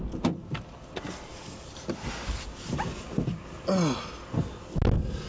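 A van's driver door opened with a loud clack, a person climbing into the driver's seat with rustling and shuffling, then the door shut with a heavy thud about four and a half seconds in.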